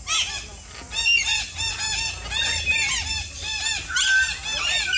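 Many caged birds calling at once: rapid, overlapping short chirping and squawking calls, several a second, growing louder about four seconds in.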